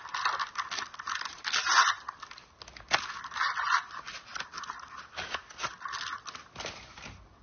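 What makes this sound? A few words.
plastic packet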